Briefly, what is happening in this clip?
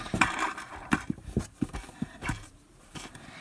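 Fingers squeezing and rubbing a foam squishy held close to the microphone: irregular scrapes, rustles and clicks.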